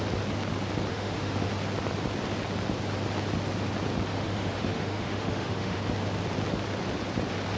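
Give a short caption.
Steady hiss of an old 1930s film soundtrack, with a low steady hum beneath it and no other sound.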